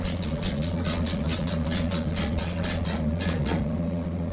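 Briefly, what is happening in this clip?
Low steady hum of an idling engine.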